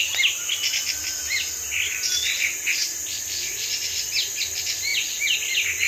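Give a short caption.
Tepus babblers calling.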